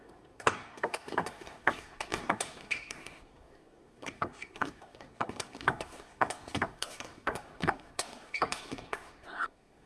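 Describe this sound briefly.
Table tennis rallies: the celluloid ball clicking quickly back and forth off the bats and the table. Two stretches of audience applause fill the gaps between rallies.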